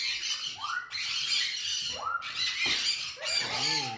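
Parrot screeching: loud harsh squawks repeated about once a second, each starting with a short rising sweep, about four in a row.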